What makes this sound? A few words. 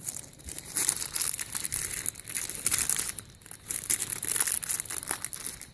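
plastic wrap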